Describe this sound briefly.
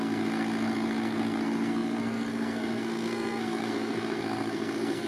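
Off-road 4x4's engine running at low, fairly steady revs, its pitch wavering slightly.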